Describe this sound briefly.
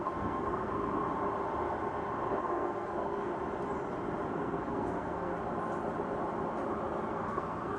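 Singapore MRT train heard from inside the car.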